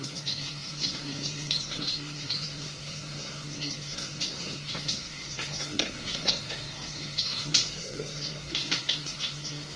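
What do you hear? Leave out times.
Kitchen knife cutting a tomato held in the hand into small pieces: a run of irregular small wet clicks and snips over a steady low hum and a hiss.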